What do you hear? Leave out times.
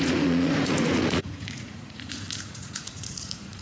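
Crunchy slime packed with cereal-like add-ins being stretched and squished by hand, giving soft squishing and many small crackles.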